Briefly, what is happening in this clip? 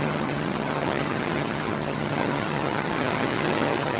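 Sea surf washing and breaking against rocks, a steady rushing wash.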